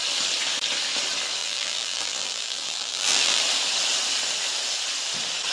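Small marinated fish frying in hot oil in a wok: a steady, loud sizzle that swells again about two and a half seconds in.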